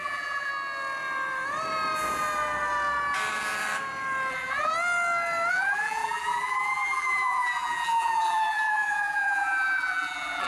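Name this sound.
siren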